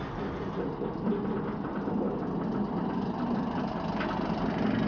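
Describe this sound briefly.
Steel roller coaster train of the Kraken floorless coaster running on its track: a steady, loud rumble with faint clatter.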